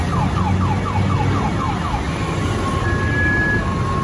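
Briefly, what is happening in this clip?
Car alarm sounding.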